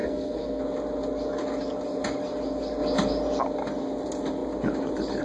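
Kittens moving about on a carpeted cat tree: a few light knocks and scratches over a steady hum, the sharpest knock about three and a half seconds in.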